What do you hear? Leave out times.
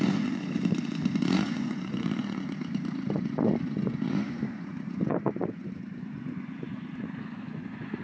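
Engine of a giant-scale RC aerobatic airplane running low and uneven at idle, with a few sharp knocks.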